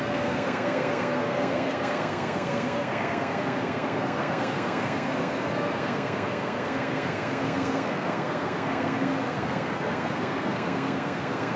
Breda, Nederlands - Breda station
During the time of a delayed train, sounds of the Breda station. Entering the station, people talking about the delayed trains, noisy sounds of the gates, and after this, a long ballet of passing trains, accompanied with endless announcements.